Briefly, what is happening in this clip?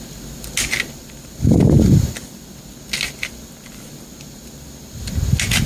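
Plastic two-layer Star Super Square twisty puzzle being turned and flipped by hand: sharp plastic clicks of the layers moving, a few at a time.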